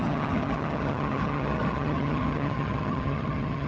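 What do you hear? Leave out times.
Class 121 diesel railcar's underfloor diesel engines idling steadily.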